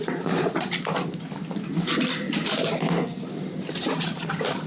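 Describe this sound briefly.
Sheets of paper rustling and being shuffled and handled on a table in quick, irregular bursts, over a steady low hum.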